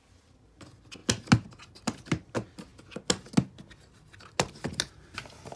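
A black moulded hard-shell guitar case being handled and opened. Its latches and shell give a quick, irregular run of sharp clicks and knocks, starting about half a second in after a brief silence.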